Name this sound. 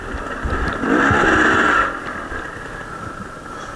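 dirt bike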